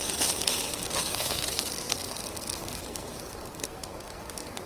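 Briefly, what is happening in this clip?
Food sizzling in a cast iron frying pan over a crackling campfire.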